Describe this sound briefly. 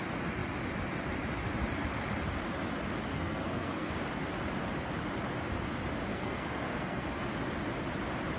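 Waterfall on the Big Sioux River: a steady rush of white water pouring over stepped quartzite ledges in high spring flow.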